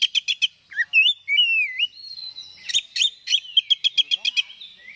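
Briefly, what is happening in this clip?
Male oriental magpie-robin (kacer) singing loudly in varied phrases of whistles and fast trills.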